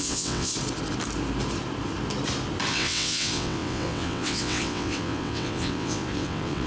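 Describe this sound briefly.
Fingers rubbing soft pastel into paper: faint, repeated dry scratchy strokes.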